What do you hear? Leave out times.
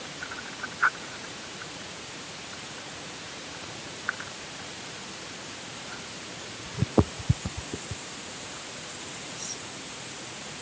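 Steady rushing noise of wind on the camera microphone and tyres rolling over a dirt trail as a gravel bike is ridden.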